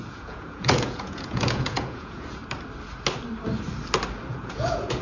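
A few scattered sharp clicks and knocks at irregular intervals over low room noise.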